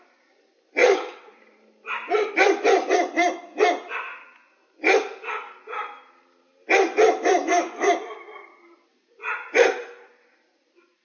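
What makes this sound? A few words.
dog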